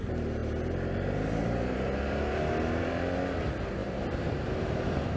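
BMW F800GS motorcycle's parallel-twin engine accelerating under way, its pitch rising over about the first three seconds, then easing off.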